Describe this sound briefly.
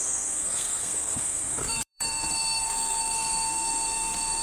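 Steady high buzzing of insects in summer trees.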